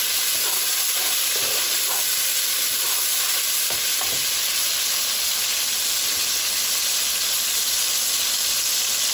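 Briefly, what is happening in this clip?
Browned onions sizzling and frying in oil in a metal pan, a steady hiss.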